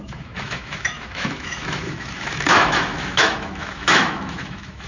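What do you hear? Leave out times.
Steel lifting chain clinking, rattling and clanking as it is pulled and hooked around a plastic-wrapped engine, with several sharp metal clanks.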